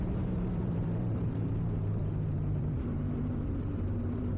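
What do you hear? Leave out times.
Yamaha MT-07's parallel-twin engine running loud and steady under load in fifth gear at highway speed. Its note climbs gradually as the bike speeds up.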